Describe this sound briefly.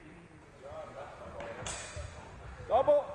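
Irregular sharp clacks and clinks of steel training swords striking each other, mixed with thuds of feet on a sports-hall floor, all echoing in a large hall.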